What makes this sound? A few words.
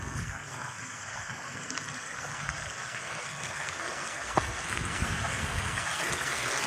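stream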